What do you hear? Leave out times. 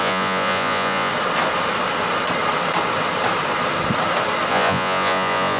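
Scattered light clicks and knocks as a TrueFlow airflow measurement grid is fitted into an air handler's supply plenum, over a steady hum.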